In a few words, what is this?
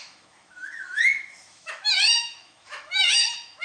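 parakeet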